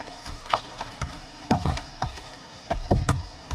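A wooden log being handled and set down on sandy ground: a run of dull knocks and thuds, irregular, about two a second, heavier in the second half.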